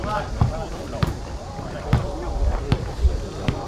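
Irregular sharp thumps of a ball being kicked or struck on the pitch, about eight in four seconds, with voices talking in the background.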